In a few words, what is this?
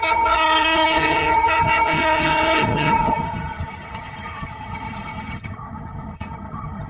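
diesel locomotive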